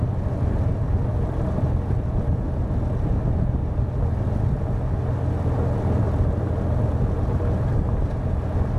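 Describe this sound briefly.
A Honda Deauville 650 running steadily on the move, its V-twin engine under heavy wind rush on a front-mounted action camera's microphone.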